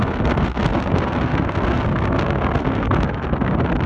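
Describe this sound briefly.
Strong wind buffeting the microphone: a loud, steady rumbling rush with constant gusty flutter.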